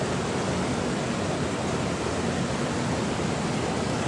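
River water rushing over boulders in a small rapid, loud and steady white-water noise.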